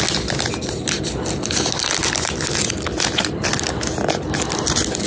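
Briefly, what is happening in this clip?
Paper candy-bar wrapper crinkling and crackling as it is peeled back by hand, in many quick, irregular crackles.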